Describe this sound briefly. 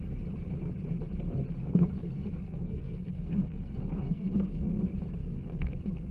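Bat roost ambience: a steady low rumble under a faint, continuous high chatter, with a few sharp clicks standing out.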